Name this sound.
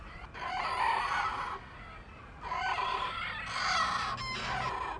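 rooster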